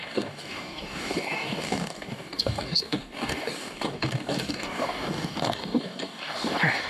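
Water slapping and sloshing against the hull of a drifting jet ski, with irregular knocks and clicks from a landing net, rod and a small kingfish being handled at the side for release.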